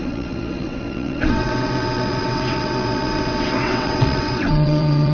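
LulzBot TAZ 6 3D printer's stepper motors whining in steady tones as the extruder retracts the filament to keep the nozzle clean. The pitch steps up about a second in and shifts again near the end.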